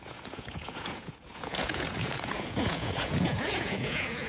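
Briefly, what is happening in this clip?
Rustling of nylon tent fabric and bedding, with handling knocks, as someone moves close to the camera inside a snow-laden tent.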